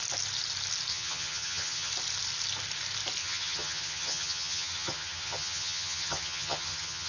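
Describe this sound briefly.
Sliced onions sizzling in hot mustard oil and ghee in a nonstick pan, frying until pink.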